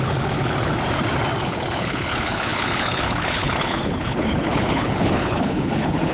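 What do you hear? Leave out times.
English Electric Class 37 diesel locomotive 37025 under way, its English Electric 12CSVT V12 engine giving a steady low beat with a high turbocharger whistle.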